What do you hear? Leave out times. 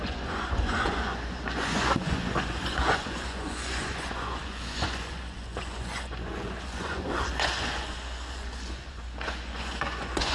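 Ice skates scraping and carving on a rink surface, with hockey sticks clacking and pucks striking sticks, pads and boards in sharp knocks scattered through, over a steady low hum.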